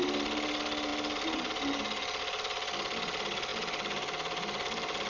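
Super-8 film projector running, a fast, even mechanical rattle with a steady hum, laid over the film's soundtrack.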